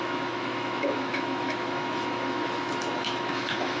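A quiet sip of beer with a soft swallow about a second in, then faint, scattered tongue and lip clicks from tasting, over a steady room hum.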